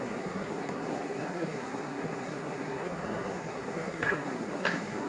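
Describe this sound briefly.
Steady, even background noise of a small room.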